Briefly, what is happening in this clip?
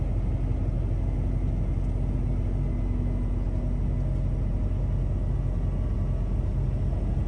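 Peterbilt 579 semi truck running at a steady speed.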